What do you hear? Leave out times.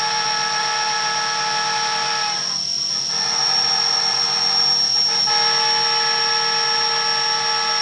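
CNC milling machine spindle (Bridgeport Torq-Cut 22) running at high speed with a steady high-pitched whine.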